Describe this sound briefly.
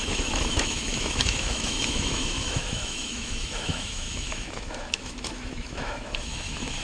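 Mountain bike riding fast down a dirt singletrack: wind buffeting the on-bike camera's microphone, tyres rumbling over the dirt, and frequent knocks and rattles from the bike over bumps.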